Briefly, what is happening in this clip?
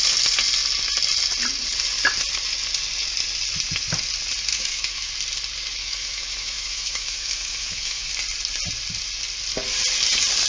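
Chopped red onions sizzling in hot vegetable oil in a nonstick pot, a steady hiss.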